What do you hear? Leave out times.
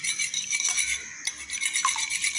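Wire balloon whisk beating raw eggs in a glass bowl.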